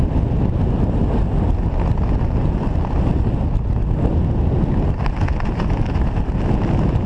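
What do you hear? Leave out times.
Wind buffeting the camera's microphone during a descent under an open ram-air parachute.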